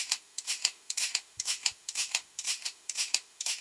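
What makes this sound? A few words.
sewing machine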